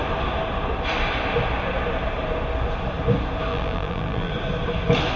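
Ice hockey rink ambience: a steady hum of arena noise, with two brief hissing scrapes of skates on the ice, about half a second in and near the end.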